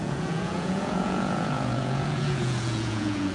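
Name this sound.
traffic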